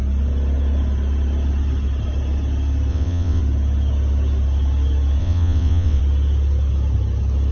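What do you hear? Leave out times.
1991 Isuzu pickup's engine idling steadily with the air conditioning running, a constant low hum.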